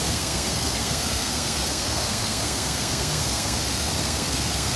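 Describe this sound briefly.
Waterfall pouring into its pool: a steady, unbroken rush of falling water.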